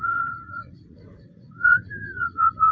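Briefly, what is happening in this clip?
A person whistling a tune in four short phrases with pauses between them, a single clear note gliding up and down.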